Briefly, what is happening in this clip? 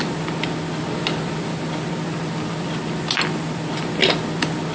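Light, scattered metallic clicks of steel tweezers and small lock pins as an old Yale rim cylinder is taken apart and its pins set down in a pin tray: about ten sharp ticks at uneven intervals.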